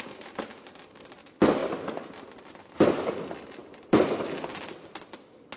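Fireworks going off: small sharp pops, then three loud bangs about a second and a bit apart, each trailing off in crackling, and a last sharp pop near the end.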